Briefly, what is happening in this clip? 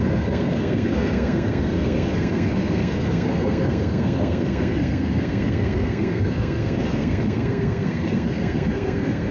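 Freight train cars, tank cars and covered hoppers, rolling steadily past on steel wheels, with a continuous rumble and clickety-clack over the rail joints.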